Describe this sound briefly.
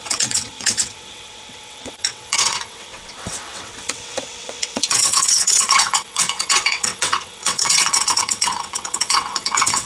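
K'nex ball machine running: small balls clicking and clattering through plastic tracks and lift pieces in irregular clusters.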